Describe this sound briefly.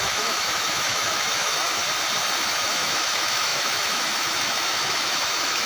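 Steady rushing of a fast mountain stream.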